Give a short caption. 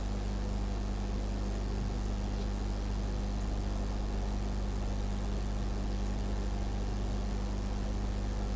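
Steady low hum with an even hiss underneath, unchanging throughout: the background noise of the recording setup.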